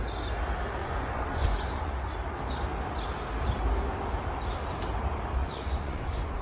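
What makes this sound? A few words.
bird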